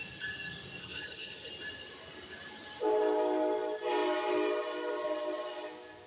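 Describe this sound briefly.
A Coaster commuter train's Siemens Charger diesel locomotive pulling into a station.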